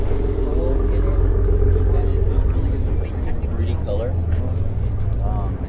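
A car engine running nearby, a steady low hum whose pitched part fades out about two and a half seconds in, with the low rumble going on under faint crowd chatter.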